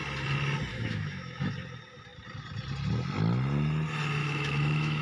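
Cargo truck engine revving hard under load as the truck works through soft, wet field mud. The revs sag and go quieter about a second in, then climb back up and hold from about three seconds in.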